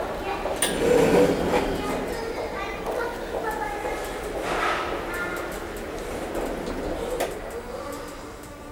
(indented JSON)
{
  "title": "Wittenau, S-Bahn - Aufzug / elevator",
  "date": "2009-03-18 19:20:00",
  "description": "18.03.2009 19:20 elevator, train arriving, footsteps",
  "latitude": "52.60",
  "longitude": "13.34",
  "altitude": "47",
  "timezone": "Europe/Berlin"
}